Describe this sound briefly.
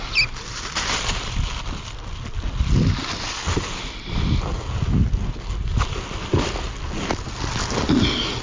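Water lapping and sloshing against a plastic kayak hull, with irregular knocks and scrapes from gear on board.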